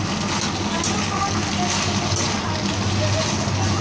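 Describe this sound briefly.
Metal spatula stirring sauce-coated fried baby corn in a steel kadai, with scattered clicks and scrapes of the spatula on the pan over a steady low hum.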